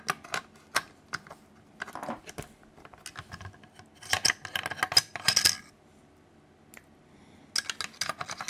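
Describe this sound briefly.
AR-15 bolt carrier group and upper receiver being handled and put back together.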